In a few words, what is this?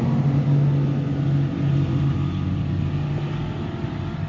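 outboard motor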